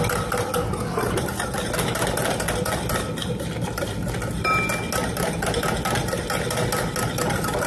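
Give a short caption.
Wire whisk beating an egg mixture in a glass bowl: rapid, even clicking of the wires against the glass.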